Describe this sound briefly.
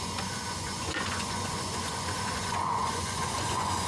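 Live-steam model locomotive hissing steadily.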